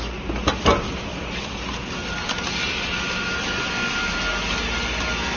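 A few sharp knocks a little under a second in as a plastic-wrapped cylinder head is turned over on a wooden bench. Steady background noise follows, with a faint steady high tone from about two seconds in.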